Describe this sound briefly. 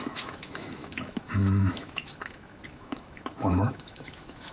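A person chewing a mouthful of soft sausage-and-cheese salad in salad sauce: quiet, wet smacking clicks of the mouth that go on throughout.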